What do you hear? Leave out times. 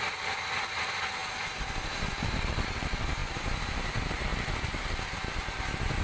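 Band sawmill cutting a squared teak log lengthwise: the saw runs steadily with a high-pitched sawing noise full of rapid ticking as the blade moves through the wood.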